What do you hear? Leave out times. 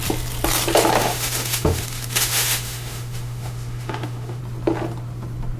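A sealed cardboard trading-card box being picked up, set down and turned over in the hands.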